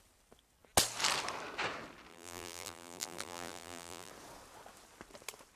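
A single loud shotgun shot about half a second in, fired at a duck on the water, followed by quieter rustling and a few faint clicks.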